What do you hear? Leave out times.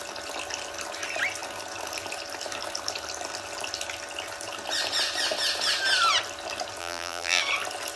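Toy sink's faucet running a thin stream of water into the basin while a green parakeet bathes and splashes in it. A few short bird chirps come through.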